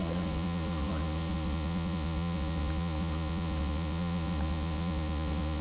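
Steady electrical mains hum, a low buzz of many stacked steady tones, with a faint click about two-thirds of the way through.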